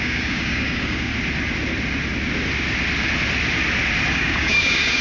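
Wood-Mizer EA3000 edger's circular saw blades spinning with a steady low machine rumble; for about a second near the end a board is cut, adding a higher ringing tone and a hiss of chips.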